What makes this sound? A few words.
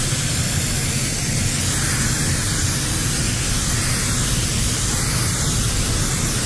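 spray gun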